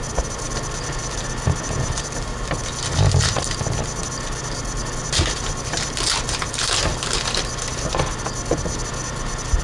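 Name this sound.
card pack wrapper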